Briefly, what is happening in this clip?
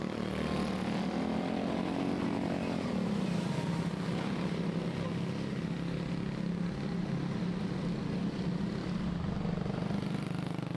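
Several Jr Honda quarter midget cars' small Honda engines running together around a dirt oval, a steady drone whose pitch rises and falls as cars pass.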